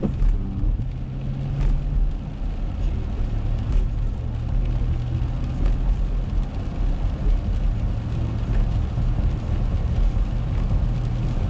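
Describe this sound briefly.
Steady low rumble of a car driving on a wet road, heard from inside the cabin.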